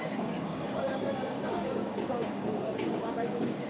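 Electric band saw (fish bone saw) running, its blade cutting through whole silver carp: a steady low motor hum under a constant high metallic whine.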